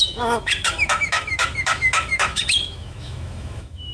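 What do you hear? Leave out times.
Javan myna singing in three bouts: fast runs of rattling, clicking chatter mixed with short whistled notes.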